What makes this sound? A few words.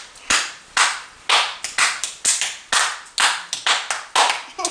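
clapping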